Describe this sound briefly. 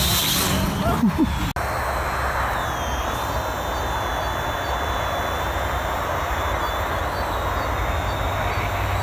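Steady rush of strong wind with the hum of a small quadcopter drone flying overhead.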